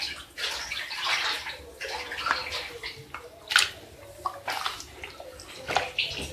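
A hand squishing and stirring minced mutton through a thin, wet masala paste in a pressure cooker: faint, irregular squelches and sloshes.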